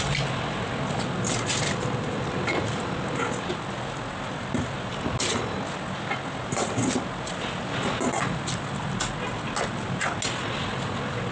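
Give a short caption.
A metal spoon clinking and knocking irregularly against a stainless steel pot as cabbage is stirred in water.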